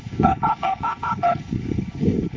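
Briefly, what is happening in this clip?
Siren activation tones heard over a radio receiver: four quick strings of touch-tone (DTMF) digits.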